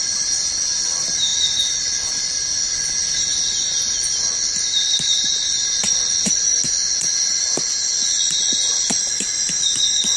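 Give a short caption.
Steady rainforest insect chorus, several high, unbroken tones.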